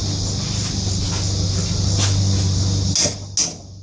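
A steady low hum with faint scattered ticks, then two sharp clicks about three seconds in as a wrench is set to work on a bolt of the ATV engine's case; the hum drops away after them.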